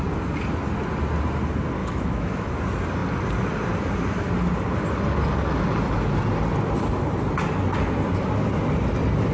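Steady city-street traffic hum along a tram street. Near the end a municipal garbage truck's diesel engine comes in close and gets louder.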